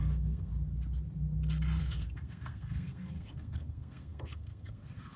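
A paper page of a hardback picture book being turned by hand: rustling and sliding paper with small crinkling clicks, a brief louder swish about one and a half seconds in, and a low handling rumble over the first half.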